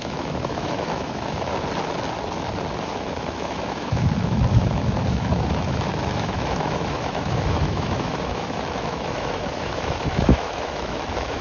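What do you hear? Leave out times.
Heavy rain pouring steadily.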